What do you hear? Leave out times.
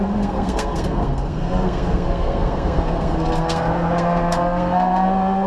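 Citroën Saxo VTS Group N2 rally car's engine heard from inside the cabin at full stage pace.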